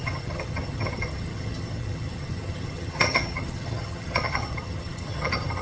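Small steel parts clinking as screws are taken out of a collar on a Monarch 10EE lathe spindle. A few light clicks come about half a second to a second in, then three sharper, ringing clinks a little over a second apart, over a steady low hum.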